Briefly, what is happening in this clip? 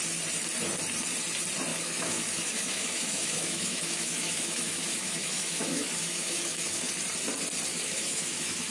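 Tilapia fish fingers sizzling steadily in shallow oil on a flat tawa.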